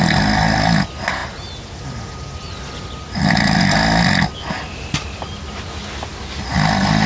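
A man asleep and snoring: three snores, each about a second long, about three and a half seconds apart.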